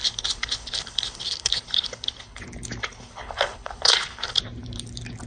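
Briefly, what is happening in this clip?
A pet striped skunk biting and chewing a raw red bell pepper: sharp crunches at irregular intervals, a few of them loud, with quieter chewing in between.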